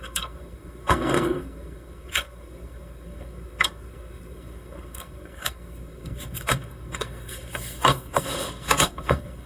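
Light clicks and taps of a power bar's sheet-metal case being handled and fitted back together, with a brief scrape about half a second in and a few sharper clicks near the end.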